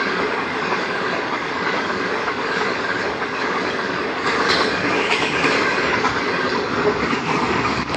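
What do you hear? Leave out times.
Pakistan Railways Green Line express passing at speed.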